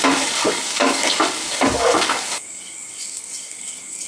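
Cooked vegetable filling being mashed in a pan with the bottom of a glass: repeated squishing strokes, about three a second, over a sizzle. A little over halfway through they stop abruptly, leaving only a faint hiss.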